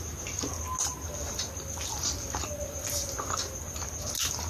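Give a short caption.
Chewing mouth sounds of a person eating rice and curry with her hand.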